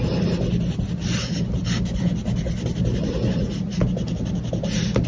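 A red colored pencil scratching faintly on paper in quick, continuous shading strokes as it colors in a drawing.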